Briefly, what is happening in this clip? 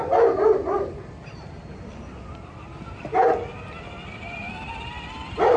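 Small dog barking in short, high yips.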